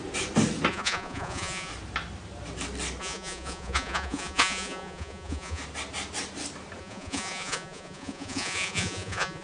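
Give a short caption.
Zucchini being grated into long strands on the coarse blade of a hand-held julienne grater: a run of irregular scraping strokes.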